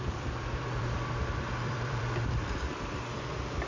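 A fan running with a steady low hum, mixed with irregular low rumbling from the phone being handled and moved.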